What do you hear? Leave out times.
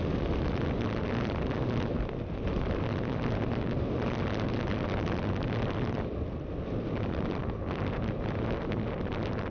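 Wind buffeting the microphone of a camera mounted on a road bicycle. It grows steadily louder as the bike picks up speed.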